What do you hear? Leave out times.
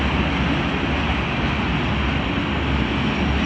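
Freight train cars rolling past close by: a steady rumble of steel wheels on rail.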